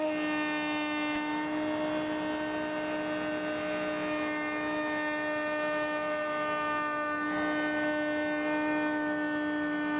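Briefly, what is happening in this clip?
Table-mounted router spinning a flush-trim bearing bit at speed, a steady high whine with cutting noise as the bit trims a curved wooden molding flush to its template.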